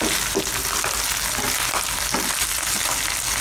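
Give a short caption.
Diced pork frying in oil with shrimp paste, a steady sizzle, as a spatula stirs it with frequent scrapes and taps against the pan.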